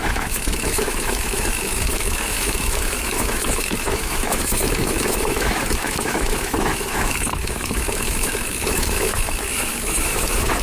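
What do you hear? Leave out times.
Mountain bike riding fast down a downhill dirt trail: a steady, loud rush of wind and tyre noise, with frequent rattles and knocks from the bike.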